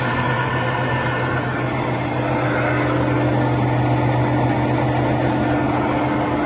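Steady machinery hum with a constant low drone.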